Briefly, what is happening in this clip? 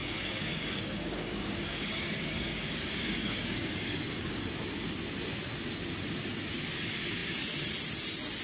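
PP/HDPE monofilament extrusion line running.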